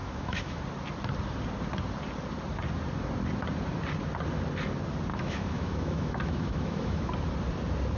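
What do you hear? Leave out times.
Wind rumbling on the microphone.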